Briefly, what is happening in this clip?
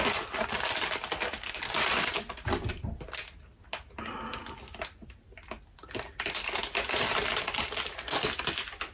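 Plastic pepperoni package crinkling and crackling as it is handled and the slices are pulled out.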